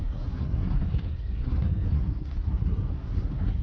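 Wind buffeting the camera's microphone: a loud low rumble that swells and dips.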